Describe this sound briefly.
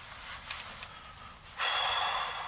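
Mostly quiet.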